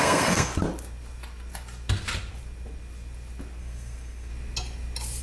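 Handheld gas torch hissing steadily as its flame plays on a short steel pin, cutting off abruptly just under half a second in. After it, a few faint clicks and knocks of tools being handled on the bench.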